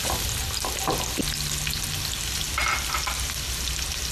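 Chopped garlic sizzling in hot oil in a nonstick wok, with a steady crackle, while a silicone spatula stirs it and strikes the pan a few times.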